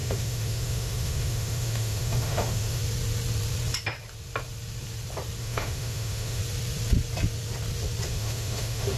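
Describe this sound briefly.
Chopped onion and garlic sizzling in butter in a nonstick wok, with scattered taps and scrapes of a plastic spatula stirring them.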